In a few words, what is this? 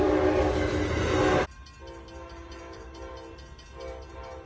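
train horn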